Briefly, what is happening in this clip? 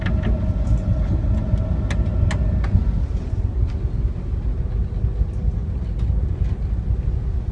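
A tugboat's diesel engine rumbling steadily while under way.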